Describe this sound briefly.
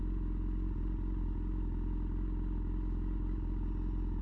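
Yamaha FZ6's inline-four engine idling steadily through a LeoVince aftermarket exhaust fitted with its dB killer.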